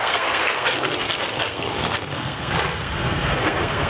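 Jet noise from a Panavia Tornado GR4 flying low and climbing away after its attack run: a loud, steady rushing noise whose deep rumble grows stronger about two seconds in.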